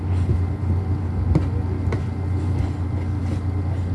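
A steady low hum, with a few light taps about one and a half and two seconds in from a spoon chopping playdough on a plastic play table.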